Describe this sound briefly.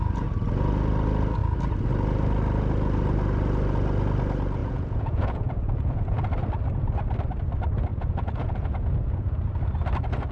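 Honda motor scooter being ridden, its small engine running steadily under wind and road noise.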